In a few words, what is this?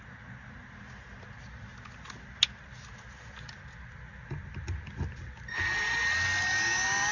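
power screwdriver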